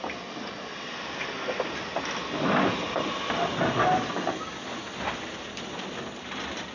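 1874 Beyer, Peacock 2-4-0T steam tank locomotive No. 4 Loch moving slowly past close by, with hissing steam and irregular metallic clicks and clanks, loudest as it passes. The sound dies away near the end.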